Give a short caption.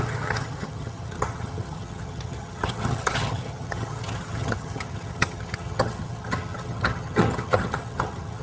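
Plastic tarp rustling, with scattered light clicks and taps as it is handled and fastened, over a low steady hum.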